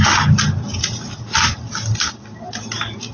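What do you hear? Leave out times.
Hands squeezing and crumbling dry cement chunks, crunching, with powder and crumbs pouring through the fingers.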